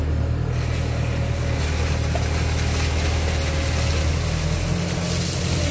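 Diesel engine of a KATO crawler excavator running steadily under load, a constant low drone. A rushing hiss joins it about a second in as the machine works.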